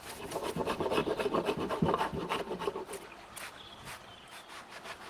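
Stiff-bristled hand brush scrubbed in quick back-and-forth strokes across the weathered, rough surface of an old timber board, several strokes a second. The strokes go lighter about three seconds in.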